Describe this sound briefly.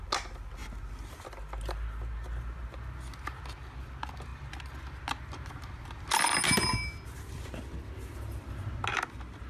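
Scattered metallic clicks and knocks of hands and a tool working the two bar nuts off a Poulan PL3314 chainsaw's side cover.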